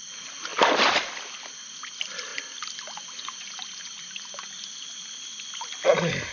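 Water splashing and trickling as a gill net is pulled up out of a river, with two louder splashes, about half a second in and again near the end, and scattered drips between.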